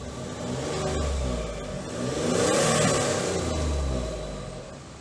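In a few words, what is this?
diesel engine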